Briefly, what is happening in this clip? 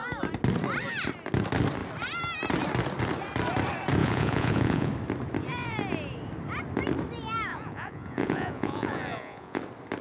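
Aerial fireworks display.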